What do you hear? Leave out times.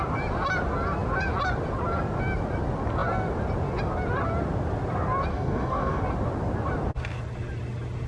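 A flock of Canada geese honking in flight, many overlapping honks at once.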